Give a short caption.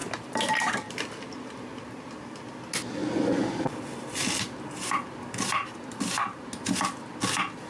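Kitchen prep sounds: clatter and handling of bowls, packaging and a cutting board.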